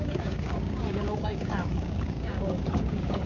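Small petrol longtail boat engine running steadily with an even hum, with faint voices over it.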